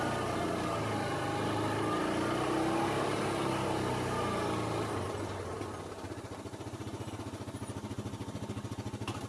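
2013 Yamaha Viking side-by-side's single-cylinder engine running as the vehicle is driven, its pitch shifting under load. About five and a half seconds in it eases off to a quieter, evenly pulsing note.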